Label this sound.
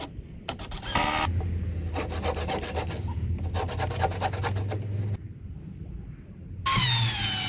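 power drill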